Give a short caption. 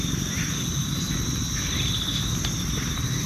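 Brown tabby cat purring steadily close to the microphone while being stroked, with insects trilling in the background.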